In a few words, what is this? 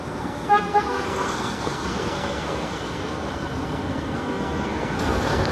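vehicle horn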